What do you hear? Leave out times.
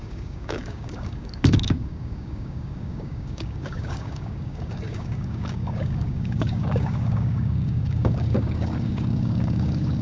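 Kayak paddling: irregular paddle strokes splashing and dripping, with sharp knocks of the paddle against the plastic kayak hull.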